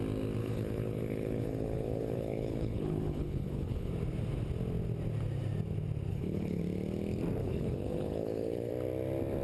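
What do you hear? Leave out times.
Motorcycle engine running under way, heard from on the bike with wind noise.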